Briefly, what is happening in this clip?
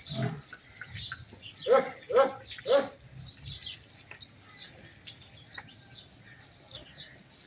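Many small birds chirping continuously in quick short notes.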